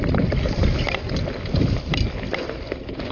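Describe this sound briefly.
Norco Storm hardtail mountain bike riding down a rough dirt singletrack: Continental Mountain King tyres rolling over dirt and dry grass, with frequent rattling clicks from the bike and wind rumbling on the microphone.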